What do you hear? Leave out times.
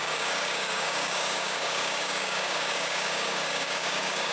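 Small garden tractor engine running steadily at low throttle as the tractor drives slowly along the pulling track.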